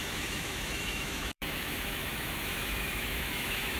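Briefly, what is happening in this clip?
Woodmaster WM-B2500 CNC band saw running, its blade cutting through thick glued-up wood blanks with a steady, noisy hiss.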